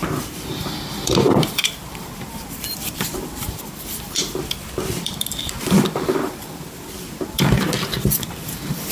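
Handling sounds and sharp metal clicks as a pick and tension wrench are taken up and worked into the keyway of a steel disc padlock, with a cluster of louder knocks about one and a half seconds in and scattered ticks and scrapes after.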